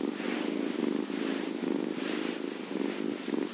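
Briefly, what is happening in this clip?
Scottish Fold kitten purring steadily while being stroked.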